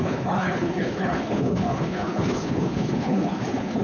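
Boxing gloves landing on focus mitts in a rough rhythm, over steady room noise and indistinct voices.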